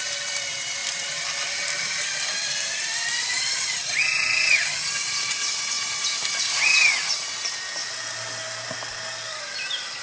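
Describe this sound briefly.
Electric drive motors and gearboxes of a radio-controlled model crawler dozer whining, the pitch rising and falling as the machine changes speed.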